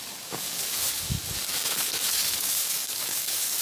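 A cassava plant being pulled up by hand from dry soil: rustling and crumbling of earth and stems, with a few low thumps in the first two seconds, the rustle getting louder in the second half as the root comes free.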